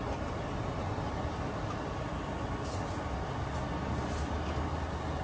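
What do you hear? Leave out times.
Steady street traffic noise with a low engine rumble from passing buses and trucks.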